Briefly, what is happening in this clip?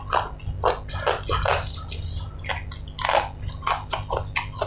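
Close-miked mouth sounds of a man eating grilled chicken.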